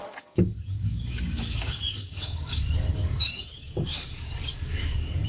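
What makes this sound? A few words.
bird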